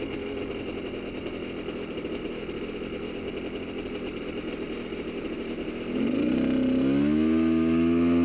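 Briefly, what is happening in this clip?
Supermoto motorcycle engine idling.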